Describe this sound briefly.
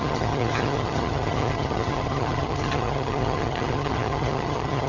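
Diesel freight locomotive running steadily at speed, heard from inside the cab: an even engine drone with several steady tones over the rumble of wheels on rail, and scattered light clicks.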